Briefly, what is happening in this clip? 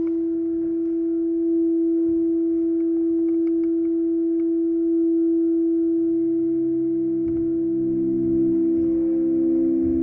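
A sustained pure tone held steady as a drone in the dance piece's soundtrack.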